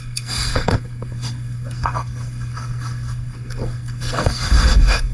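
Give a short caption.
A small metal spirit burner being handled and slid into place on a wooden base under a model hot air engine's cylinder: a few light clicks and knocks.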